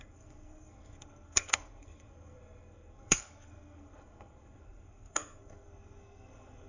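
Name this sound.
plug and switches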